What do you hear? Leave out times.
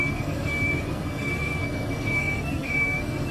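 Flatbed truck's diesel engine running as it reverses, with its reversing alarm beeping in a steady repeating pattern.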